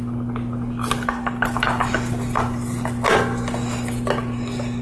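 Plastic pressure-switch cover being fitted and its screw turned in with a screwdriver: scattered light clicks and scrapes, the loudest about three seconds in, over a faint steady hum.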